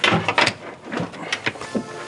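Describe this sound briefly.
Papers rustling and things being handled at a desk: a bag set down and sheets and files shuffled, in irregular rustles and light knocks.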